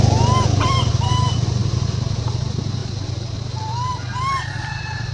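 Short rising-and-falling animal calls in quick groups of two or three, about one seconds in and again about four seconds in. Under them a low engine rumble fades away.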